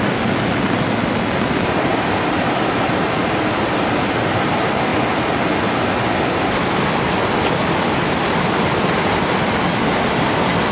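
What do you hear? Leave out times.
Flash-flood water rushing, loud and steady, its tone shifting slightly a few times.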